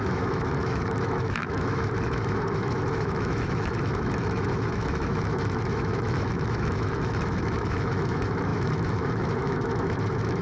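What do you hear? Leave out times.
Steady wind rush and road rumble on the microphone of a loosely mounted action camera on a bicycle coasting down a mountain road.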